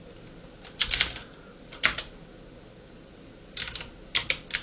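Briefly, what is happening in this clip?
Computer keyboard typing, fairly faint.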